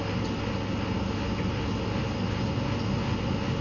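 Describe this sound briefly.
Steady low mechanical hum of a running motor.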